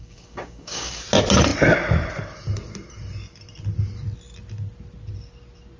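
Small fly-tying scissors snipping, the loudest snips about a second in, followed by faint clicks of tools being handled.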